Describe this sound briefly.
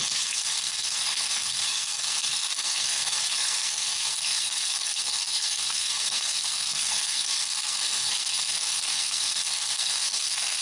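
Pieces of marinated, pre-boiled chicken sizzling steadily in hot oil in a frying pan, lightly frying to brown for adobo.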